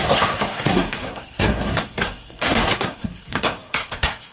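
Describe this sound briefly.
Books and papers being shoved and flung off a wooden table: a dense run of irregular thuds, slaps and rustling.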